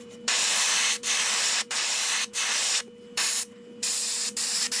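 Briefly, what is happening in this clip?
Airbrush spraying paint in many short hissing bursts.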